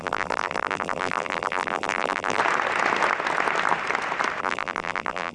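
Audience applauding, with sharp individual claps standing out from the general clapping; it begins to die away near the end.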